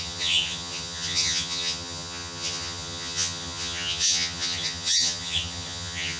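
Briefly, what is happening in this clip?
Pair of rosy-faced lovebirds chirping: a steady run of short, high chirps throughout.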